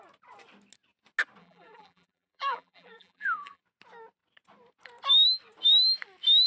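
Female grey francolin (teetar) calling: soft chirps and two falling notes, then near the end three loud, short rising whistled notes about half a second apart.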